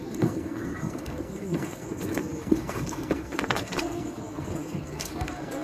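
Birds calling repeatedly in low, steady tones over faint voices, with a few sharp knocks near the middle.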